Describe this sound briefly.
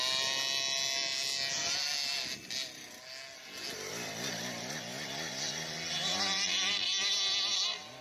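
KTM 65 two-stroke motocross bike revving hard on the track, its engine pitch climbing and dropping repeatedly as it shifts.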